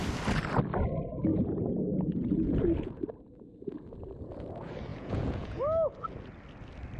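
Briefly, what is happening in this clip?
Waterfall rushing and splashing close to the microphone.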